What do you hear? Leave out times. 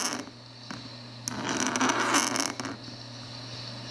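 Hobby knife blade drawn along clear plastic against a ruler, scoring it in three long scraping strokes.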